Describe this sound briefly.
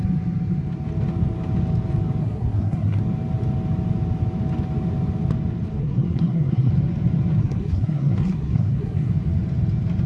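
Cabin noise inside a Boeing 777 on approach: the steady loud rumble of the twin jet engines and the airflow over the wing.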